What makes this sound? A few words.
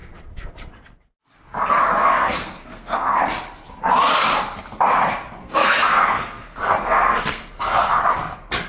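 dog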